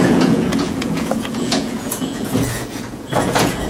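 Hotel passenger lift running as it travels down, a steady low rumble with a few scattered clicks and knocks.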